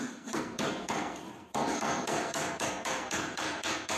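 Claw hammer striking the edge of a wooden door while a door lock is being fitted. A fast, even run of about fifteen sharp blows comes at roughly four a second.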